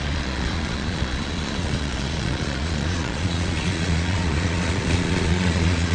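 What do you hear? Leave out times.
CN intermodal freight train rolling past, its cars rumbling steadily on the rails.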